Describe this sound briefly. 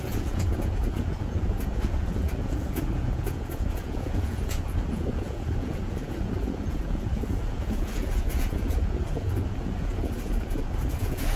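A car driving along the road: a steady low rumble of engine and tyres.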